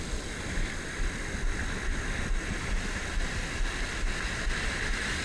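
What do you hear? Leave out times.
Wind buffeting the microphone with a steady rush of surf washing over sand, and a spinning reel being wound in under the load of a bent rod.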